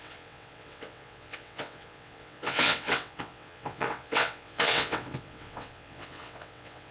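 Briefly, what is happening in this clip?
Scattered clicks and knocks of hard items being handled and shuffled.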